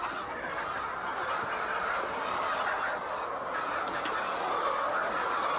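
A flock of laying hens in a poultry house keeping up a steady chorus of clucking and murmuring.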